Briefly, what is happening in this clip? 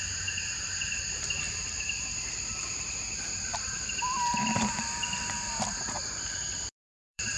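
Forest ambience: a steady high-pitched insect drone, with rows of short chirps and a few brief whistled bird calls.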